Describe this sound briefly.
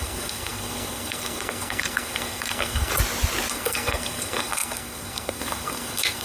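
Close-miked chewing of fast-food burgers by two people, with irregular small mouth clicks and bites.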